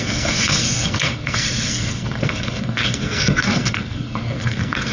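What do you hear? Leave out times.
A sheet of paper rustling and crinkling as hands fold and crease it into a paper airplane, with irregular crackles and short sharp clicks throughout.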